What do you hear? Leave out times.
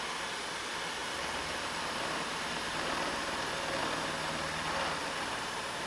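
Steady machine-shop hiss from running equipment.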